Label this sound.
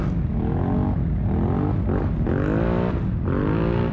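ATV engine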